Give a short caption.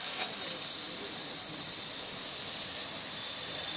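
Oxy-fuel cutting torch flame hissing steadily against steel box section as it preheats the metal.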